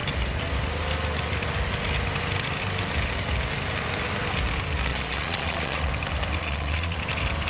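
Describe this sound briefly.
Crackling fireworks from ground fountains over a steady low rumble, with people's voices in the background.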